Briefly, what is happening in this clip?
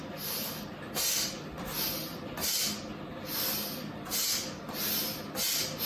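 A person's forceful rhythmic breathing during an arm-thrust exercise: a short sharp hiss of breath with each thrust.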